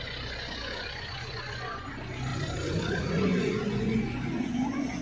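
Bus engine running, then rising steadily in pitch from about halfway through as the bus pulls away.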